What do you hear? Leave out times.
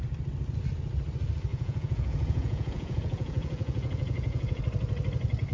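Small motorcycle engines running at low revs as the bikes climb slowly past close by.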